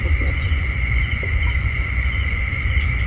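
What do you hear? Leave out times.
Night insects chirring in a steady, unbroken high-pitched chorus, with a low rumble underneath.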